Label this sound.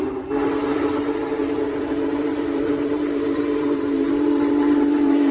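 steam whistle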